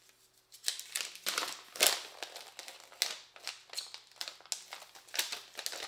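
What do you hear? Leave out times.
Clear plastic packaging and small plastic parts bags crinkling, tearing and rustling as they are opened by hand, in irregular spells with quiet gaps. Several sharp knocks of parts being set down on a wooden table.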